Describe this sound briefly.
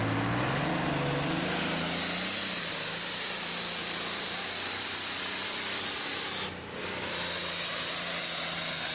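Diesel engine of a Ford pulling tractor running hard under load as it drags a weight sled, its pitch sagging and climbing again.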